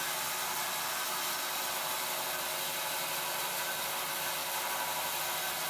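Oliver 416D band saw running free without a cut, its motor and blade making a steady, even whir with a few faint steady tones underneath; it is running smoothly with almost no vibration.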